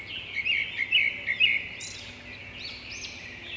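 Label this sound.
birds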